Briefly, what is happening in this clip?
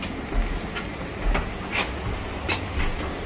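Footsteps walking slowly over tatami and wooden floors, soft low thumps with scattered light clicks and knocks.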